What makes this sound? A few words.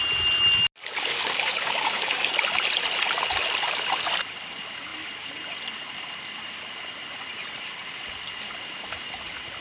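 stream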